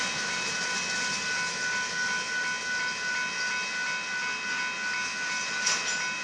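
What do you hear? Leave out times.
Freight cars of a Union Pacific manifest train rolling past on the rails with steady wheel clatter.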